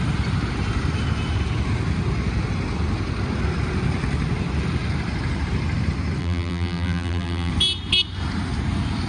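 Road traffic of motorcycles, auto-rickshaws and cars passing as a steady rumble. A vehicle horn toots twice in quick succession about eight seconds in.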